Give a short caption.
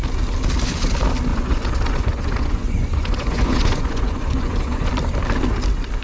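A mountain bike rolls fast down a dirt trail: wind buffets the action camera's microphone, knobby tyres run over dirt and leaves, and the bike rattles over bumps.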